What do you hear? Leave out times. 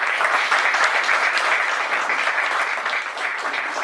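An audience applauding.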